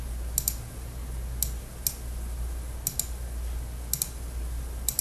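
Computer mouse clicking: a handful of single clicks and quick double-clicks, about a second apart, over a steady low electrical hum.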